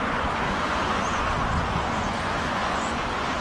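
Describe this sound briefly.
Steady outdoor background hum with no train passing, with faint bird chirps scattered through it.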